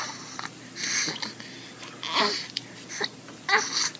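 Baby babbling in short separate sounds, some with quick falling pitch, about one a second.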